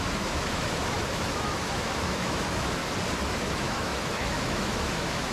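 Shallow whitewater river rushing over boulders: a steady, loud, unbroken rush of water.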